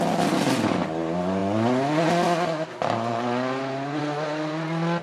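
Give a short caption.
Rally car engines at full throttle: a Renault Clio rally car pulls away with its engine note climbing steeply through the revs, tyres sliding and scrabbling on loose dirt and gravel. After a couple of abrupt cuts, a Škoda Fabia rally car's engine is heard approaching.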